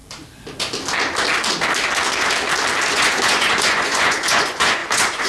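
Applause from a small audience, beginning about half a second in, with individual claps standing out.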